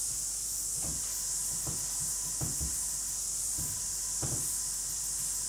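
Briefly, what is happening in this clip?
Steady background hiss.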